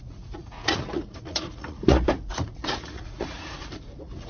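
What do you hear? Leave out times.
Chevy Cobalt SS rear quarter plastic trim panel being worked loose by hand: scattered clicks, knocks and rattles of the panel and its clips.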